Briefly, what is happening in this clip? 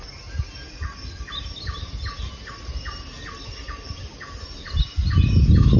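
Wild birds calling.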